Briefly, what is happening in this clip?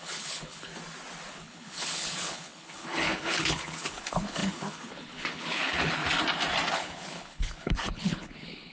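Rustling of fabric from bedding, a bunk curtain and clothing.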